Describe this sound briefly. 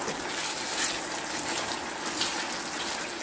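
Chicken and tomato in a wet tomato-paste sauce sizzling and simmering quietly in a frying pan as it is stirred with a wooden spatula.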